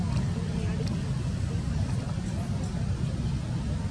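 Outdoor background: a steady low rumble with faint, scattered distant voices or calls over it.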